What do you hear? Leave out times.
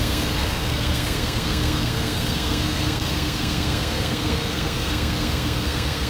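Steady hiss with a low rumble and a faint hum: the static of a broken-up live feed.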